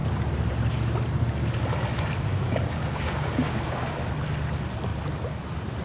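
Wind buffeting the microphone, a steady low rumble, over the wash of river water lapping onto a flooded shoreline walkway.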